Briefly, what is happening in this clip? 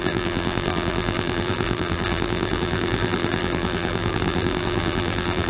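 Steady machine hum with a constant mid-pitched tone over a low drone, with no clear impacts.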